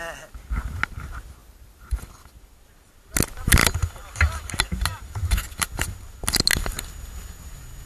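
Handling noise from a small action camera being gripped by hand: a string of sharp knocks and clicks from fingers against the camera's housing and microphone, starting about halfway through and loudest around the middle. Before them, a brief wavering voice is heard.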